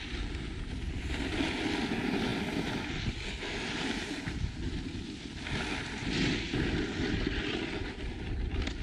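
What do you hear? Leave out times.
Snowboard sliding and carving over packed snow at speed, with wind rushing over the microphone: a steady rumble and hiss that swells and eases with each turn.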